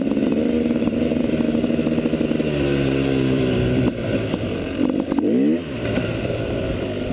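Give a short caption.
2012 KTM 250 XCW's two-stroke single-cylinder engine being ridden on a trail, its revs repeatedly rising and falling as the throttle is worked.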